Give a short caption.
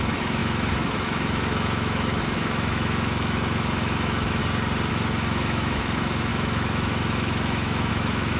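A small engine running steadily at one constant speed throughout.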